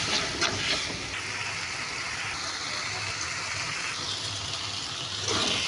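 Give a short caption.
Chopped green chillies and shallots sizzling in hot oil in a metal wok, with a spatula scraping and clattering against the wok as they are stir-fried.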